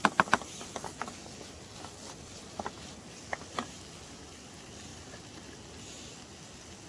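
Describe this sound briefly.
A spoon knocking and scraping against a cooking pot as spices are stirred into the food.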